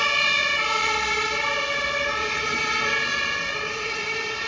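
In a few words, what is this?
siren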